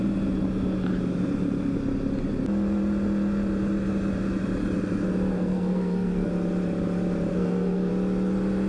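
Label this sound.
motorcycle engine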